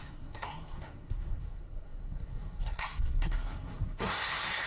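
Scattered knocks and clicks of a part being handled against a vehicle frame, then about four seconds in a cordless drill starts and runs steadily, louder than the handling.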